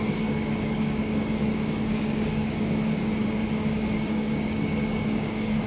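Steady machine hum: a constant low drone with fainter higher whines above it, and a couple of faint clicks.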